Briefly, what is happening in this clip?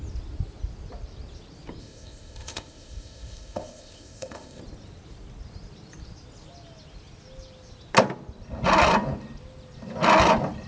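After a sharp click.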